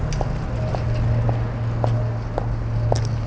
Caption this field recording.
Pedestrians and cyclists. City murmur. Piétons et cylistes. Rumeur de la ville.